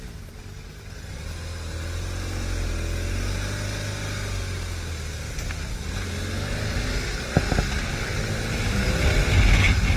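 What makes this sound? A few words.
motorcycle engine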